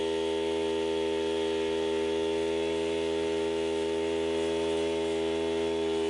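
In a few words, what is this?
engine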